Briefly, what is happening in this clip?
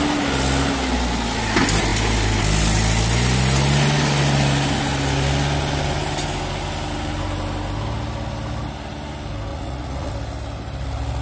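Mahindra 575 tractor's four-cylinder diesel engine running steadily.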